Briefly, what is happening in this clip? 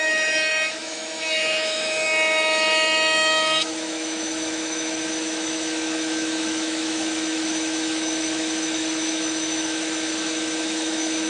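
Electric router in a router table running with a steady whine, cutting a bead along the edges of black walnut drawer fronts.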